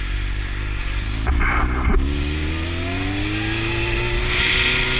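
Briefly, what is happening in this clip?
Inline-four sport motorcycle engine running slow and steady, with several sharp clicks.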